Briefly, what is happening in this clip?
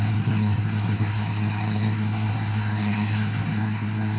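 CLAAS Crop Tiger 30 combine harvester running steadily while it works through a rice crop, its engine and machinery giving a loud, even hum.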